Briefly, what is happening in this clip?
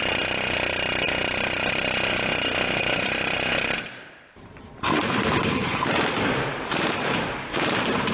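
Impact wrench hammering in several bursts, each fading off after it lets go.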